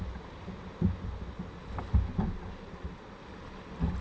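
Canoe running down a shallow river rapid: a low rumble of rushing water with a few muffled low thumps, about one, two and four seconds in, as water knocks against the hull.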